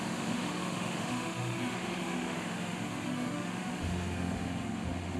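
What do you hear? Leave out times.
Small petrol engine of a tracked remote-control mower running steadily as it tows a lawn sweeper over leaf-covered grass.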